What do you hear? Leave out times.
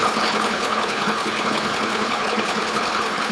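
A 1995 Ford E-350's 7.3 L Power Stroke turbodiesel V8 idling steadily. It is running on a swapped-in known-good injector driver module, which shows the van's crank-no-start came from a failed injector driver module.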